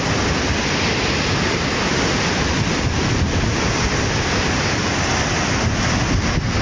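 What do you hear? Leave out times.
Muddy floodwater rushing and churning over rocks in a river swollen by monsoon rain: a steady, dense rush of water.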